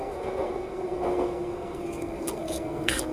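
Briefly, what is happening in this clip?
Subway train running, with clicking wheels over the rails.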